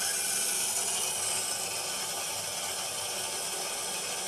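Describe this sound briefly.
Water rushing through a just-opened inlet ball valve and supply line into a drained electric water heater tank: a steady hiss as the tank fills.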